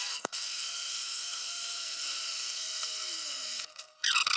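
Electric drill mounted on a lathe tool post running steadily, an 11/32-inch bit drilling a bolt hole into a raw steel pulley face. Near the end comes a brief, louder high-pitched squeal.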